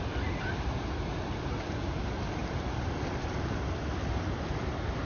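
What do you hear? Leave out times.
Steady rush of the fast, churning Rhine below the Rhine Falls, with a low rumble of wind on the microphone.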